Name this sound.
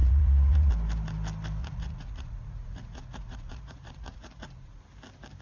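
felting needle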